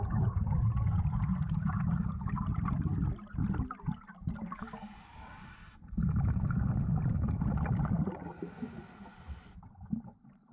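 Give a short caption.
Diver breathing through a scuba regulator, heard underwater.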